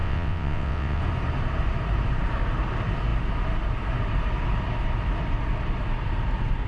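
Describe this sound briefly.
Wartburg 1.3's VW-built 1.3-litre four-cylinder engine running at steady motorway speed, heard inside the cabin together with tyre and wind noise.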